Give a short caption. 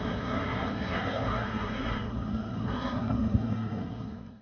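CAT 308 E2 CR mini excavator's diesel engine running.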